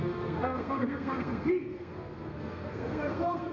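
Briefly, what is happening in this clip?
Voices in short, rising-and-falling calls with no clear words, over a steady low rumble.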